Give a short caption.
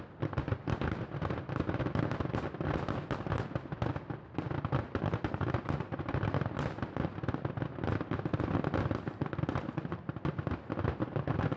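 Fireworks grand finale.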